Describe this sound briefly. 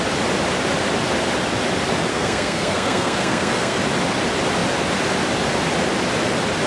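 Small waterfall pouring onto rocks, with the stream running over stones below it: a steady, unbroken rush of water.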